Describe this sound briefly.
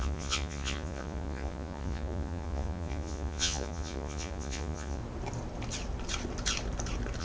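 Cocker spaniel crunching and chewing a piece of apple: a run of crisp, irregular crunches.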